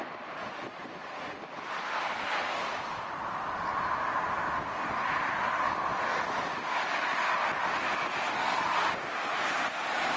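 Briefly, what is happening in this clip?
Motorway traffic passing below: lorries, cars and a coach, a continuous tyre and engine noise that swells and eases several times as the heavier vehicles come through.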